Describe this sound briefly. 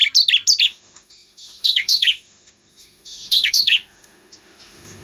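Bar-winged prinia (ciblek) calling.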